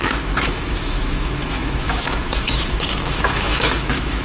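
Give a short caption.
Oracle cards being drawn from a hand-held deck and laid one at a time onto a cloth-covered table: soft, irregular clicks and slaps of card stock, sometimes two in quick succession, with quiet gaps between.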